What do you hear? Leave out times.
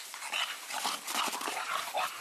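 Bulldog puppies panting and growling in play as they romp together in snow, a rapid, continuous run of short sounds that swells and fades.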